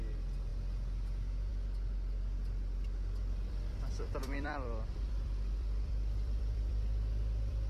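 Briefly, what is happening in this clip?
Mitsubishi Canter diesel engine and road noise heard inside the cab of a moving microbus, a steady low rumble.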